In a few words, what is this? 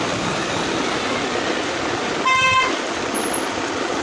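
vehicle horn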